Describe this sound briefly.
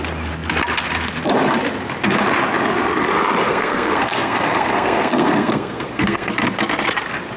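Skateboard wheels rolling over plaza paving, broken by the sharp clacks of boards hitting the ground and the kicker ramps, including a board clattering loose onto a ramp after a bail.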